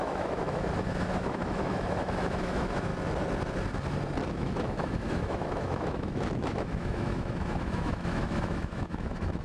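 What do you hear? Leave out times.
Ducati 899 Panigale's Superquadro L-twin engine running steadily at highway cruising speed, with wind rushing over the microphone.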